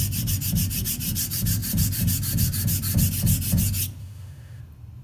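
Straight razor's steel blade and spine scraping in quick back-and-forth strokes on a coarse Atoma 400 diamond plate, blending the spine with the edge to correct the blade's geometry. The gritty rasping stops abruptly about three and a half seconds in.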